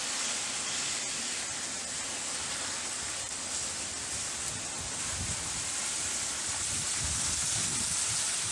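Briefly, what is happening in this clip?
Rain falling on a wet street and pavement during a tropical cyclone.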